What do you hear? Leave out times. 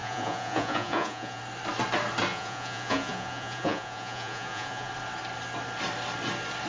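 Stick of butter rubbed and scraped around the inside of a large black enamel roasting pan, with a dozen or so short knocks and scrapes as the pan is handled on the counter. A steady hum runs underneath.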